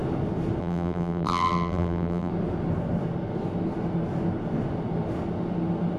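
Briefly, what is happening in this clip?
Steady low hum of a ventilation fan running.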